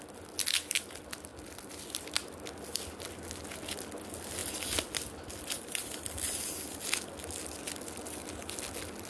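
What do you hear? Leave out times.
Clear plastic packets crinkling and crackling as they are handled and shuffled, in irregular bursts.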